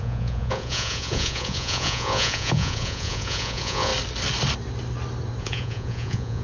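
Gloved hands mixing marinated spicy pork in a bowl: a wet squishing and plastic crinkling from about half a second in to about four and a half seconds in, with one loud thud near the middle. A low steady hum runs underneath.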